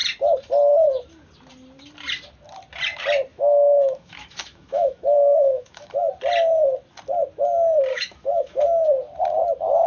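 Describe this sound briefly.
Spotted doves cooing over and over.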